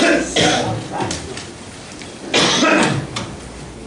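A woman coughing close to a microphone: a quick run of coughs at the start and a second bout about two and a half seconds later.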